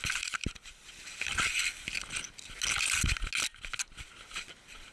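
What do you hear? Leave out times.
Dry grass rustling and crunching, with sharp knocks and clinks from the collar-mounted GoPro, as a cat bounds through tall grass onto a gravel road.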